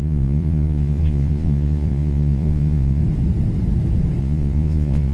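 Jet airliner cabin noise on final approach: a loud, steady low rumble of engines and airflow heard from a window seat over the wing, starting a moment in. A faint click comes near the end.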